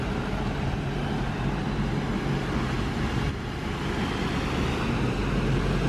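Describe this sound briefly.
Large vehicle engine running steadily on a bus lot.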